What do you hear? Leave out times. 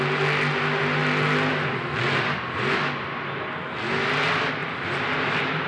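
Monster Mutt Dalmatian monster truck's supercharged V8 revving hard through a freestyle run, its pitch rising and falling as the throttle is worked.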